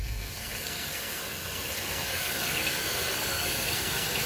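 Steady, even hissing noise that sets in abruptly at the start and holds level.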